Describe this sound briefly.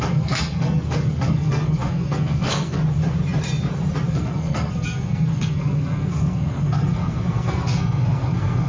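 Forged steel pickaxe heads clanking against each other as they are picked up and set down on a pile, over a steady low machinery hum.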